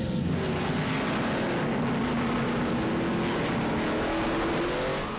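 NASCAR stock cars' V8 engines running at part throttle under caution, a steady engine note whose pitch climbs about four seconds in and then eases off.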